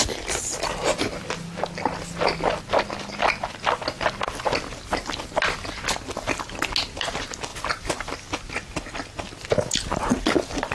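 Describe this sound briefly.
Close-miked eating: wet chewing and biting of raw beef yukhoe in gochujang sauce, many quick small mouth clicks.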